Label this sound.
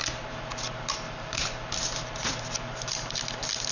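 trading cards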